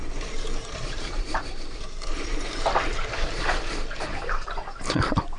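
Water sloshing inside the tub of an Amana front-load washer that is still full of water it failed to drain, in irregular swishes with a few stronger surges near the end.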